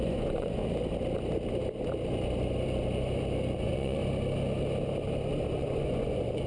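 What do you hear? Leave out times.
Suzuki V-Strom 650's V-twin engine running on the move.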